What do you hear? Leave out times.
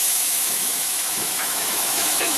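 Steady hiss of a gas burner flame under a steel wok, with a metal ladle clinking and scraping in the wok as spinach curry is cooked.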